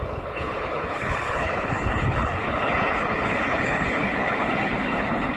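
A passenger train running across a brick railway viaduct, heard from the ground below as a steady, even rush and rumble of wheels on the rails. It swells slightly about two seconds in.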